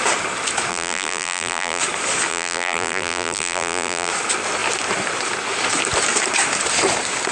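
Straw bedding rustling and crackling as puppies move through it and paw and mouth a small ball, with scattered sharp clicks and taps.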